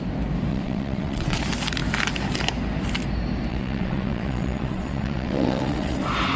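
Conveyor-type UV food sterilizer machine running: a steady low mechanical hum, with scattered light clicks and rattles.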